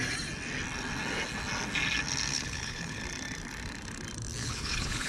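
Spinning reel being cranked by hand, its gears running as line is wound in.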